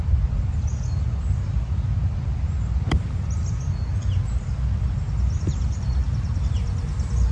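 A lob wedge striking a golf ball once, a single sharp click about three seconds in, over a steady low rumble, with birds chirping in the background.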